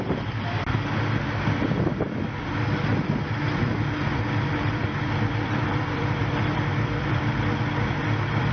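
A tracked armoured vehicle running past, then a heavy engine idling with a low hum, which settles in about one and a half seconds in.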